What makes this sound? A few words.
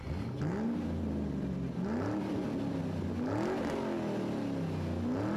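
car engine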